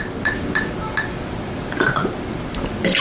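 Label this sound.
liquid pouring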